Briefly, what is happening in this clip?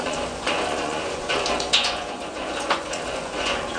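Rain falling on an open steel drum and the surfaces around it.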